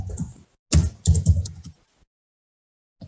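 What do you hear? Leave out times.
Computer keyboard being typed in two short runs of quick, quiet key taps.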